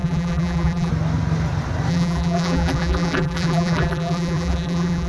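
Suzuki Bolan van's engine idling with a steady low hum. A few sharp clicks and knocks come near the middle, the two loudest about half a second apart.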